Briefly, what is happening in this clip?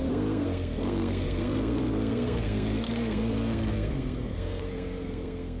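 Dirt bike engine heard from the rider's seat, revving up and down as the bike climbs a rough dirt trail.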